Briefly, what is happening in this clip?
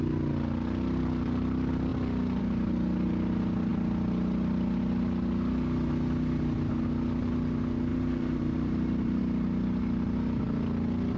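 Polaris Sportsman High Lifter ATV's engine running while riding, its note rising and falling with the throttle.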